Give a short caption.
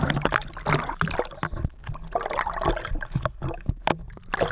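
Dolphins heard underwater: a dense, irregular run of sharp clicks over the rush and churn of seawater around the camera.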